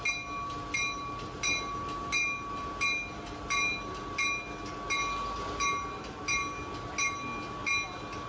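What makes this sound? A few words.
train bell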